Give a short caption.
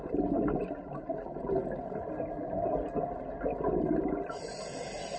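Muffled underwater sound of a scuba diver breathing through a regulator.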